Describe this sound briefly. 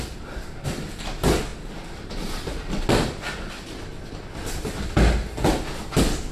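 Boxing gloves landing punches during sparring: irregular sharp impacts, a few much louder than the rest.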